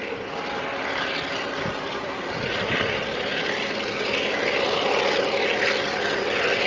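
A long coal freight train passing in the distance: a steady drone and rumble from the locomotive and wagons, growing a little louder toward the end.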